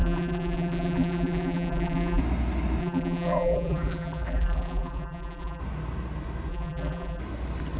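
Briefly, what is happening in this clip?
Steady low mechanical hum from the running Carrier gas pack.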